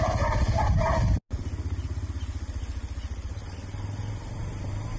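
Side-by-side utility vehicle's engine idling while a dog barks repeatedly over it. After an abrupt cut about a second in, a quieter, steady low engine drone.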